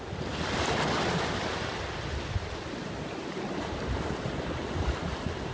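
Gentle surf washing in over sand and seaweed-covered rocks in shallow water. A louder rush of a wave comes about a second in, then a steady wash.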